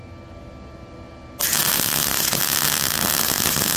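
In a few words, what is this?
MIG welder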